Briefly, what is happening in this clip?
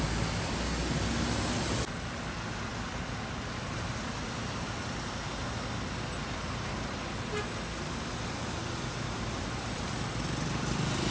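Steady road traffic noise of vehicles running past.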